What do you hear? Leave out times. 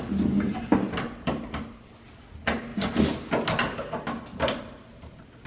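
Locknut of a cable strain-relief connector being tightened with a screwdriver against the top of a metal breaker panel: irregular metallic clicks, knocks and scrapes.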